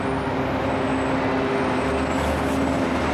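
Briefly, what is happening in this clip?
Steady traffic noise with a vehicle engine running nearby, giving a constant low hum.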